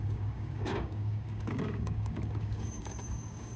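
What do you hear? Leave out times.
Rear-loader garbage truck's diesel engine running.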